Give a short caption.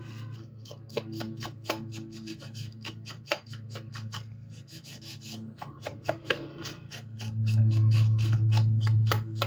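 A small ink pad rubbed and dabbed along the edges of a paper card, making quick, irregular scratchy strokes.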